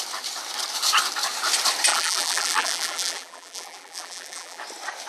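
Two dogs playing, panting and scuffling, loudest in the first three seconds and then quieter.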